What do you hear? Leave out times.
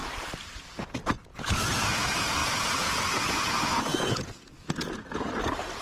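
DeWalt 20V cordless drill spinning an ice auger through lake ice in two long runs.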